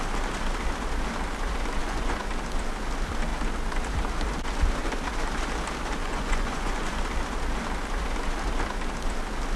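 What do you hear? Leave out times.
Steady rain falling on a converted school bus, heard from inside, with scattered faint drop ticks.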